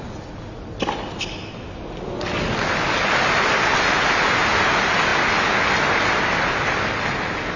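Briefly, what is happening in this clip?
Tennis rally.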